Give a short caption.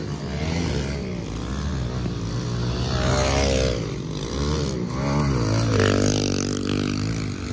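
Small pit bike engines revving up and dropping back again and again as the bikes ride the track, with the pitch rising and falling through the gears.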